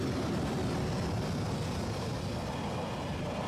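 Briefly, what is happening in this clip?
Freight train of oil tank wagons passing over a level crossing.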